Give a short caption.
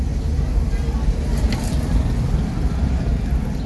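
Busy street ambience: a steady low rumble of motor traffic.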